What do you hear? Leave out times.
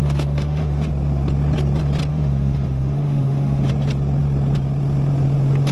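Excavator's diesel engine running steadily while it digs, with scattered clicks and scrapes throughout.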